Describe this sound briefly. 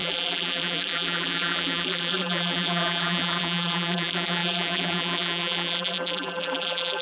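Pack of speedway bikes, single-cylinder 500 cc methanol-burning engines, racing round the track with the engine note rising and falling through the bends.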